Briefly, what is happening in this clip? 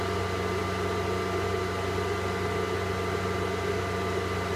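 High-speed cooling fans of an iBeLink ASIC Dash miner running in mining mode: a loud, even rush of air with several steady whining tones over it.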